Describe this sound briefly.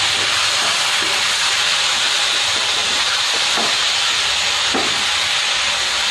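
Vegetables and sauces sizzling in a nonstick pan as they are stir-fried with a silicone spatula: a steady hiss.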